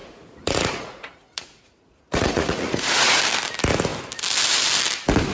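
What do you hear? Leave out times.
Fireworks going off in quick clusters of sharp bangs.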